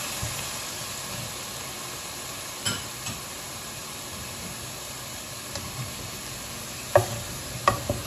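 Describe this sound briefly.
Chicken and vegetables sizzling in sauce in a hot metal pan while being stirred with a wooden spatula.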